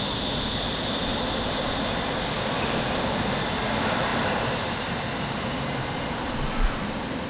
sounds at a subway station